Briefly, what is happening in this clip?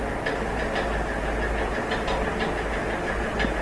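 Scattered, irregular clicks from a computer keyboard and mouse over a steady background hiss and low hum.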